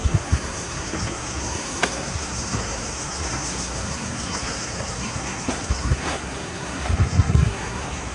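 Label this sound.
insects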